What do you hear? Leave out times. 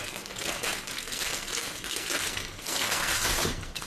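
Foil wrappers of baseball card packs crinkling and rustling as hands tear them open and pull out the cards.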